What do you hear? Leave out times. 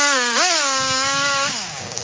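Two-stroke chainsaw cutting firewood logs, its engine pitch rising and dipping again and again as it works through the wood.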